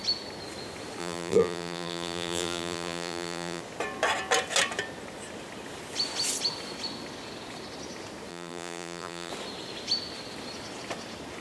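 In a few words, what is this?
bird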